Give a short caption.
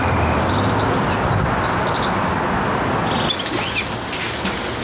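Caged songbirds giving scattered short chirps and a brief trill over a steady background hiss with a thin, constant high tone.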